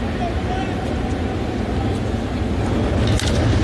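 Steady ballpark crowd murmur, then a single sharp crack of a wooden bat hitting a pitched baseball about three and a half seconds in, with the crowd noise swelling slightly after it.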